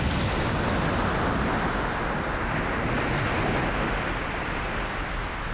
Bridlington, Park and Ride, Bridlington, UK - south prom bridlington ... falling tide ...
south prom bridlington ... falling tide ... xlr sass on tripod to zoom h5 ... long time since have been able to record th ewaves ...